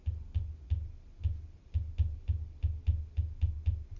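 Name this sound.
stylus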